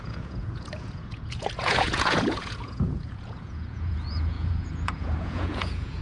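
Splash of a small bass released back into the lake about one and a half seconds in, then a sharp click and a short swish near the end.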